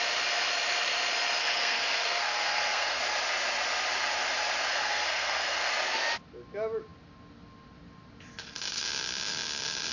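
Shop power tools working steel tubing: a steady grinding hiss from the bandsaw and belt grinder that stops about six seconds in, a second two-second burst a little later, and arc-welding crackle starting near the end.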